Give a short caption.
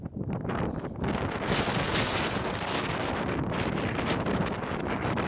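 Wind blowing hard across a phone microphone.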